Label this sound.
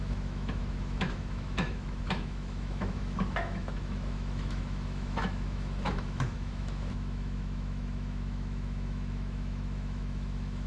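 metal clanks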